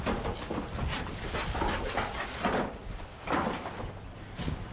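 Crunching and rustling in dry leaf litter and pine straw as corrugated metal sheets are handled, in an uneven run of short crunches, with two sharper ones about two and a half and three and a half seconds in.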